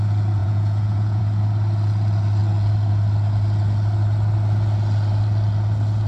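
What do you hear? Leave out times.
International 1256 tractor's turbocharged six-cylinder diesel engine running steadily under load, with the New Holland 790 forage harvester working as it chops standing corn. The sound is a loud, even drone with a strong low hum.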